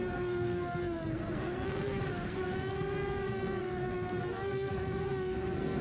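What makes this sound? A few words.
drone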